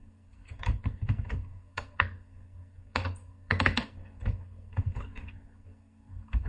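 Typing on a computer keyboard, with irregular, fairly quiet clicking keystrokes at an uneven pace.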